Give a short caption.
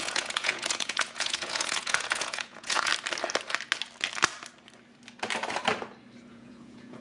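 Clear plastic bag crinkling as hands rummage through it and pull out a small plastic toy figure, in quick crackly runs with short pauses.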